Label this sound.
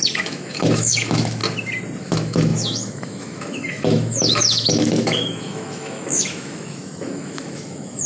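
bird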